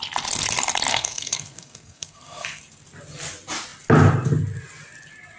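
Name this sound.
pouring liquid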